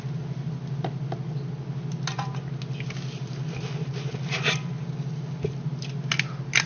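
Metal squeeze-handle scoop clicking and scraping as it works meatball mixture in a metal bowl: scattered short clicks several times over, above a steady low hum.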